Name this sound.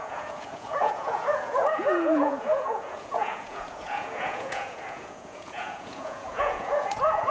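dog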